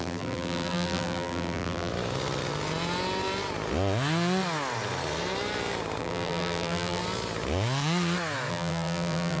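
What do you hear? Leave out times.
Chainsaw running and revved up and back down repeatedly as a climber clears limbs in the tree.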